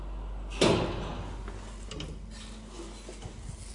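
Old single-speed traction elevator arriving at the landing: a loud mechanical clunk about a second in, then the hinged wooden landing door being pulled open with lighter clatter.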